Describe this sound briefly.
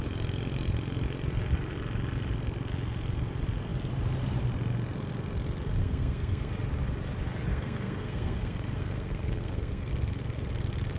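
Motorcycle being ridden along, its engine and the road noise making a steady drone.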